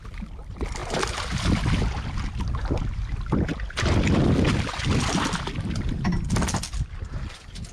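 A hooked barramundi thrashing and splashing at the water's surface beside a small boat as it is hand-gripped and lifted aboard, with a few sharp knocks. Wind buffets the microphone throughout.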